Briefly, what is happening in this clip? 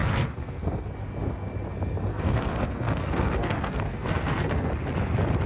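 Wind buffeting the microphone of a phone carried on a moving motorcycle.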